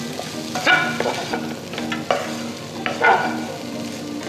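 A spoon stirring and scraping in a kadai as boiled potatoes are mixed into the spiced vegetable filling, with several sharp scrapes against the pan.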